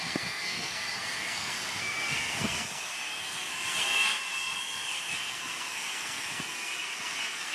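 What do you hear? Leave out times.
Boeing 757 jet engines whining as the airliner taxis after landing.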